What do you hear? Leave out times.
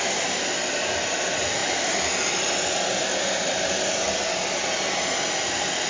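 Hair dryer running steadily, an even, unchanging noise.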